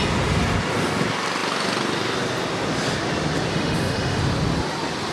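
Street traffic around an Indian station forecourt: a steady hubbub of cars, auto-rickshaws and scooters, with a high horn note trailing off at the start. It cuts off abruptly just before the end.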